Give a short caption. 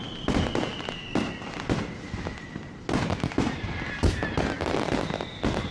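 Fireworks display.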